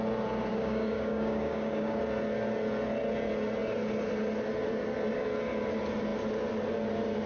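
Several small 15 hp outboard motors running at full throttle, blending into a steady, loud drone with little change in pitch.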